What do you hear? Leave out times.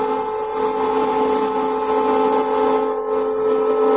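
Locomotive horn sounded from inside the cab.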